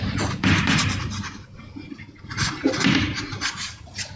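Writing on a board: short scratchy pen or chalk strokes, a few in the first second and a scattered run about three seconds in.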